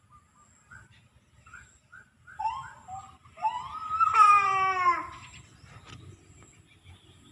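A toddler's high-pitched vocalising: a few short squeaky calls, then a longer whiny cry about four seconds in that sags in pitch toward its end.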